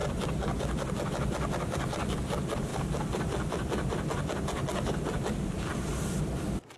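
Barbed felting needle stabbing rapidly and evenly through loose wool roving into a foam board, a soft tick with each poke, several a second, as the wool is tacked into shape. It stops abruptly near the end.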